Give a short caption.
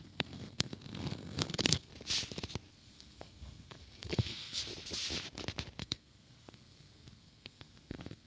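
Handling noise from a hand-held camera: irregular scratching, rubbing and sharp clicks as it is picked up and moved close around a sneaker.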